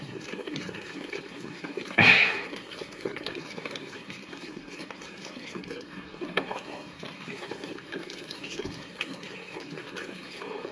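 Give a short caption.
Water running from a chrome tap into a ceramic wall-mounted washbasin, splashing steadily around the drain.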